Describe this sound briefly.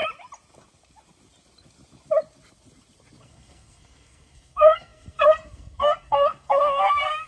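A pack of beagles giving short, high cries.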